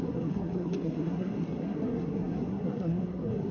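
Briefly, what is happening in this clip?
Steady cabin noise of an airliner in flight: the low, even rush of engines and airflow heard from inside the cabin, with two faint clicks.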